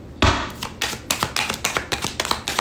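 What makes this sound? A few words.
playing cards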